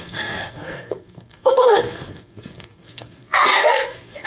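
A young girl's breathy laughter and hard breaths while she strains to pull on a tight leotard, with a short voiced grunt about two seconds in and a loud breathy burst near the end.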